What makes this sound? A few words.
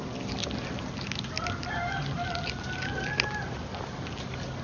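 chicken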